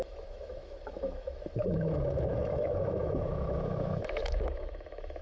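Scuba regulator exhalation heard underwater: two long spells of bubbling rumble with a quieter pause between them, then a few sharp clicks near the end.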